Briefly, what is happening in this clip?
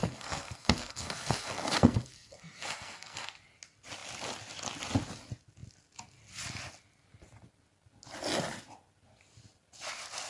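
Bubble wrap being handled and pulled apart by hand, crinkling and crackling irregularly.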